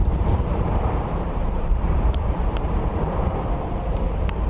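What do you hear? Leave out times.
Loud, steady low rumble of road traffic on the bridge deck overhead.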